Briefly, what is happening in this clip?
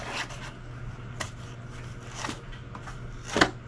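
Cardboard and plastic toy packaging handled and pulled at by small hands: scattered crackles and clicks.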